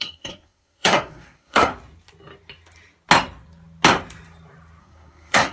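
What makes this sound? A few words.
hammer on anvil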